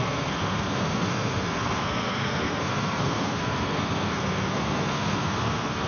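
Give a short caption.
Mineral processing machinery running: a steady engine and machine noise from a small gold washing plant.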